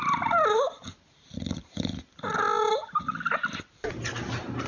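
English bulldog whining in wavering, pitch-bending calls between noisy grunting breaths. About four seconds in this gives way to steady room noise with a low hum and a few light clicks.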